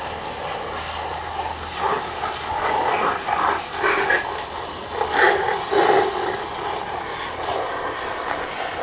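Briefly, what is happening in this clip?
Water spraying from a garden hose spray wand onto a muddy RC truck and the grass.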